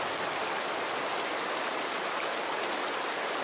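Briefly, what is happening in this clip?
Rain ambience track: steady rain falling on a surface, an even hiss with faint scattered drop ticks.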